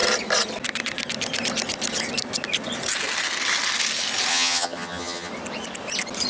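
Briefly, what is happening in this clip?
Steel masonry trowel working wet cement mortar on brick and concrete: many short scrapes and sharp taps, in uneven runs, with longer scraping strokes in between.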